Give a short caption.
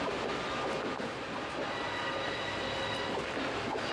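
Passenger coaches and a caboose rolling away over the track: wheels clicking over rail joints.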